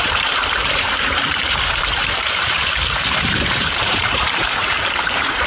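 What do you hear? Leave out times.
Water still falling and trickling behind the icicles of a partly frozen waterfall.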